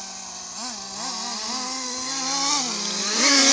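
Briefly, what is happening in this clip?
Several petrol-powered remote-controlled cars racing, their small high-revving engines whining up and down in pitch as they accelerate and brake.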